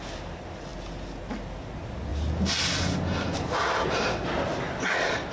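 A man's forceful breaths through the nose, three sharp exhales about a second apart, from the effort of seated dumbbell shrug reps.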